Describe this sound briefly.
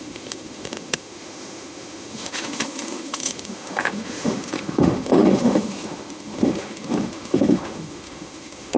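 Metal clip-type fish stringer clinking and rattling as a pike is clipped onto it, with scraping and knocks.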